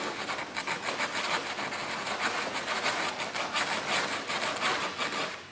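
Hand sanding on an MQ-1B Predator wing: sandpaper rasping over smoothing compound in quick repeated back-and-forth strokes to bring it to the wing's contour. The strokes stop near the end.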